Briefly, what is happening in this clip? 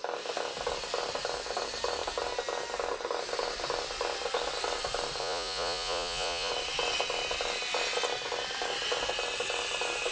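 Radio-controlled scale construction machines at work, their tracks and geared motors making a fast continuous rattle with a steady hum and a higher whine that wavers in pitch.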